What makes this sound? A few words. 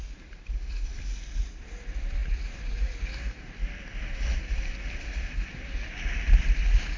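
skis on snow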